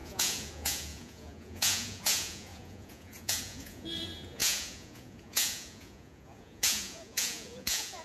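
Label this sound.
cracks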